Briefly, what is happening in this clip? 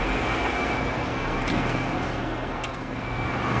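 Jet aircraft engines running.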